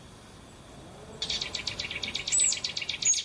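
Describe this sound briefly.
Small songbirds at a winter feeder give many short, high, thin chirps.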